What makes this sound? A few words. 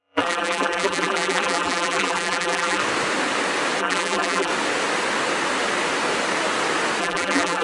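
waterfall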